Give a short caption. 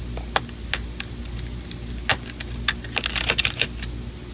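Irregular sharp clicks and taps of a precision screwdriver working small screws out of a laptop's plastic bottom chassis, some coming in quick little clusters, over a steady low hum.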